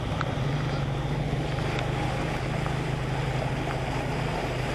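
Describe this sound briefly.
Small motorcycle engine running steadily as it rides through floodwater, with the front wheel churning up and splashing water in a constant hiss of spray.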